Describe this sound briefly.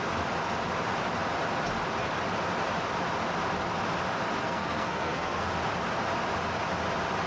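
Steady rushing noise of airflow and engines heard inside an aerial refuelling tanker's boom operator station in flight, even and unchanging throughout.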